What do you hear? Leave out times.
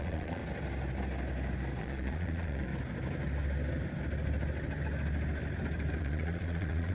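Kubota combine harvester's diesel engine running steadily under harvesting load.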